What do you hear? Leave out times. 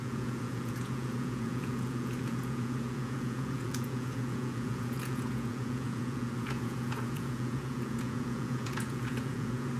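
Gloved hands squishing and kneading cream cheese and sour cream in a foil pan, making scattered wet squelches and crackles, over a steady low hum that is the loudest sound.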